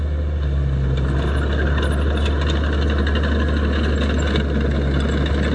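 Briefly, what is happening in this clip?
Small crawler bulldozer's diesel engine running steadily as the dozer pushes and levels soil.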